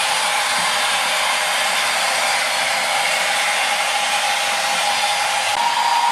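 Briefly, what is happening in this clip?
Model railway trains running: a steady whirring hiss with a steady whine.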